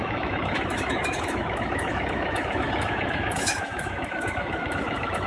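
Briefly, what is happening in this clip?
Caterpillar excavator's diesel engine idling: a steady, even rumble.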